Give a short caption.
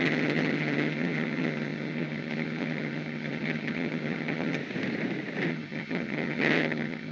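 Wind buffeting an outdoor nest-camera microphone: a rough rushing noise that swells and eases.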